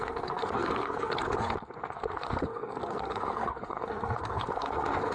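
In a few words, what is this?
underwater noise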